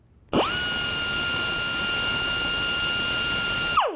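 Husky air die grinder run free at full throttle, spinning about 21,000 RPM. It starts about half a second in, its pitch rising quickly to a steady high whine over a loud hiss of air. Right at the end the trigger is released and the whine falls in pitch as the grinder spins down.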